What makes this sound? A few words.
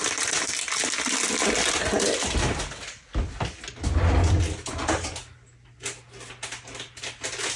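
plastic bag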